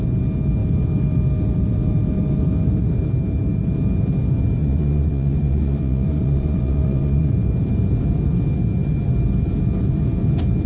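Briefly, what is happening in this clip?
Cabin noise of an Embraer 195 on approach, heard from a window seat by the wing: the steady deep roar of its General Electric CF34 turbofans and the airflow, with thin high whines on top.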